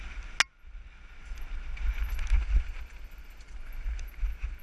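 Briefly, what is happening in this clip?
Mountain bike riding fast down a dirt singletrack: wind rumbling on the camera's microphone over tyre and bike noise, with three sharp knocks spread through it.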